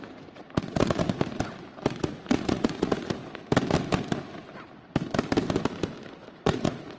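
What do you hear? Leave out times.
Aerial fireworks display.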